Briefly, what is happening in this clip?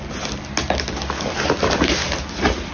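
Plastic wrap and packing tape crinkling as a cardboard parcel is cut open with a small blade.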